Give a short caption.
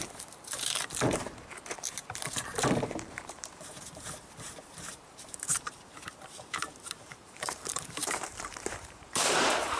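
Scattered clicks and rustling of hands working the pistol rest and trigger string.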